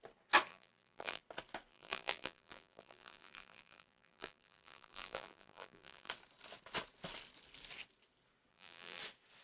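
Cardboard blaster box of trading cards being torn open and its cellophane-wrapped card packs crinkling as they are pulled out. It comes as a faint, irregular run of crackles and snaps, with a soft rustle near the end.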